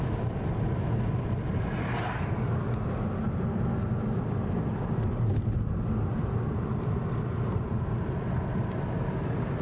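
Steady road and engine noise inside a moving car's cabin, a low rumble, with a brief whoosh about two seconds in.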